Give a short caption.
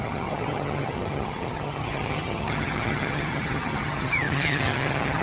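Road traffic on a city street, with vehicles passing steadily.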